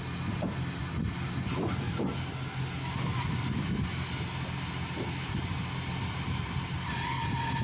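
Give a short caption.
A fishing boat's engine running steadily with a low drone, a thin whine coming and going above it. Scattered thuds and knocks of the net and gear being handled on deck.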